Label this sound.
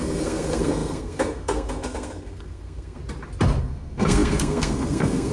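elevator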